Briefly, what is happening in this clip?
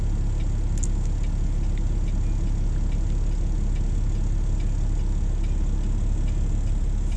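Diesel truck engine idling, a steady low rumble heard from inside the cab, with a few faint light ticks over it.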